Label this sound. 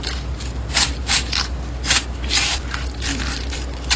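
spice shaker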